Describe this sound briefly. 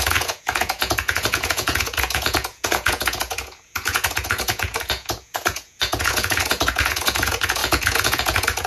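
Fast typing on a Leading Edge DC-2014 keyboard with clicky Alps SKCM Blue switches and ABS doubleshot keycaps: a dense run of key clicks, broken by a few brief pauses.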